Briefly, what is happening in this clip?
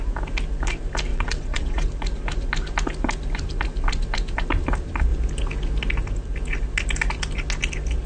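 Kitten chewing raw meat from a bowl: a dense, uneven run of small clicks and bites throughout, over a low steady hum.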